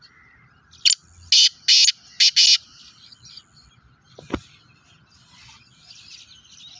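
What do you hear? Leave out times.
Male black francolin calling.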